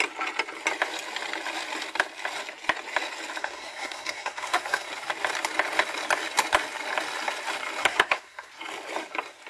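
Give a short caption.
Hand-cranked rotary drum grater grinding walnut kernels: a dense, steady crunching and crackling of nuts shredded against the metal drum, pausing briefly a few times.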